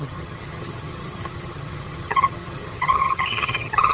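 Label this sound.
barn owl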